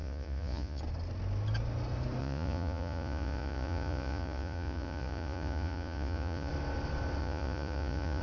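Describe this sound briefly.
Single-engine light aircraft's propeller engine heard from inside the cockpit, its pitch rising and falling with throttle changes on the approach.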